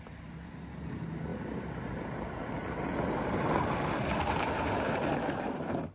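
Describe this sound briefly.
Electric-converted 1994 Yamaha Timberwolf ATV driving closer and passing by, its tyres and drivetrain making a rushing noise on packed snow with no engine sound.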